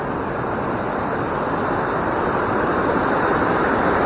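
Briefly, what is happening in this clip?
Waterfall rushing: a steady wash of falling and churning creek water, growing gradually louder.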